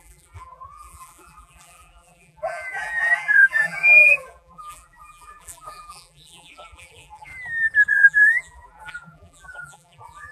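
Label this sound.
rooster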